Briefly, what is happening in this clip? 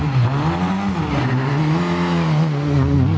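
Rally car engines revving hard, rising and falling in pitch again and again as the cars accelerate, shift and brake while racing past on the stage.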